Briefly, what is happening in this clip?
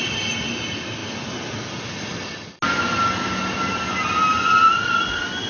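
Running noise of a passenger train heard from inside the carriage, with high-pitched steel wheel squeal against the rails.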